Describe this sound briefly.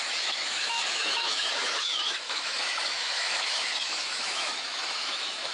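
Radio-controlled off-road race cars running around a turf track, with a steady high-pitched whine of their motors wavering in pitch as they accelerate and brake.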